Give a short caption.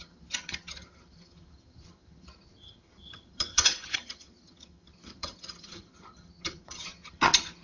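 Steel screwdrivers clicking and scraping against a small engine's valve spring and retainer as the spring is pried down and the retainer lined up without a spring compressor.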